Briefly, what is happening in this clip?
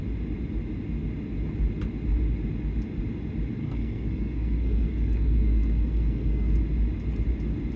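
Cabin noise of a Boeing 737-800 taxiing: a steady low rumble from its CFM56 engines at taxi power and the airframe rolling along, with a faint steady high tone above it.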